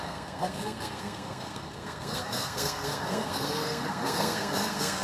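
A crowd of motocross dirt bikes idling together at the start, with several riders blipping their throttles so engine pitches keep rising and falling over one another.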